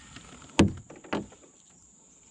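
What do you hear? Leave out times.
A steady high-pitched insect drone, with a few knocks and rustles.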